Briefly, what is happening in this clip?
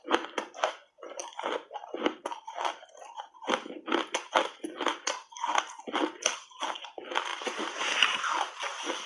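Ice chunks coated in dry matcha powder being bitten and chewed: a dense run of irregular crunches, broken by short pauses.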